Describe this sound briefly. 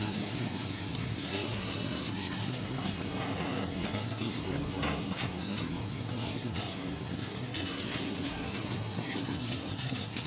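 Fuel tank wagons of a freight train rolling past close by: a steady rumble of steel wheels on rail, with scattered clicks.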